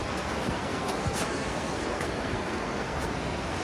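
Steady rushing of water from a nearby river or cascade, with a few soft thuds of footsteps on the dirt trail, the loudest near the start.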